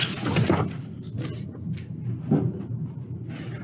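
Cardstock craft being handled: a brief paper rustle at the start, then two light taps, one just under a second in and one about two and a half seconds in, over faint room tone.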